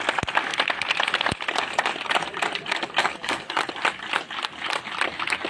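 A crowd applauding: many hands clapping in a dense, uneven patter.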